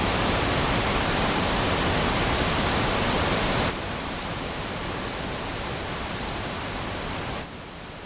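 Television static hiss, a steady even rush with no tones. It drops in level twice: about three and a half seconds in and again about three-quarters of the way through.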